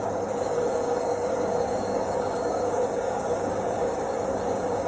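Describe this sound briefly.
Indesit IWC71252 washing machine on its spin cycle, the drum speeding up.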